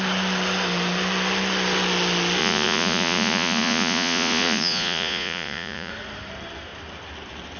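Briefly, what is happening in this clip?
Turbocharged diesel pro stock pulling tractor at full throttle on a pull.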